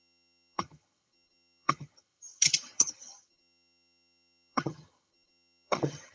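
About six sharp, separate clicks from a computer mouse and keyboard, spaced irregularly with silence between them and a quick pair about two and a half seconds in.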